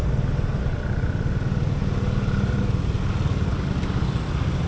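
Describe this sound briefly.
Motorcycle engine running under way through city traffic, with road and traffic noise.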